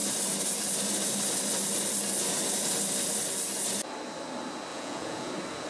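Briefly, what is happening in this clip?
Barrel sanding machine at work.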